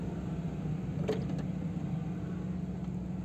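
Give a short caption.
Volkswagen Pointer's four-cylinder engine idling steadily.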